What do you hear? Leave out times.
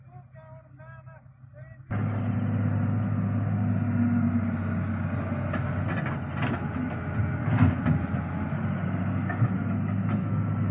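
Diesel engine of a Solar 130W wheeled excavator running steadily under load while it digs soil and swings its bucket. Sharp clanks from the bucket and boom come now and then.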